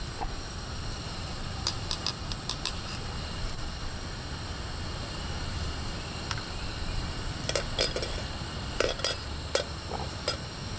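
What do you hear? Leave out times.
A spoon stirring soup in a metal camping pot on a portable butane gas stove, clinking against the pot in small clusters, over the stove's steady low rumble.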